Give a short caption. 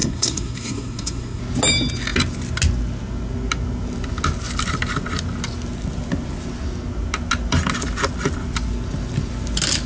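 Small hard plastic and metal parts of a Logitech G Pro Wireless mouse clicking and tapping as it is taken apart with tweezers and a screwdriver, tiny screws and plastic pieces set down on a rubber mat, in scattered taps over a low steady hum.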